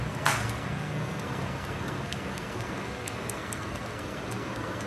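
Two flat-faced (peke-face) cats licking and chewing at food, making small scattered clicks, with one sharper click about half a second in.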